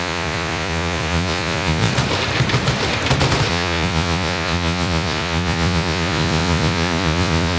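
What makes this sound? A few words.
machine gun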